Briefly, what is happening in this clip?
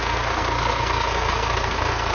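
Tractor diesel engine running steadily.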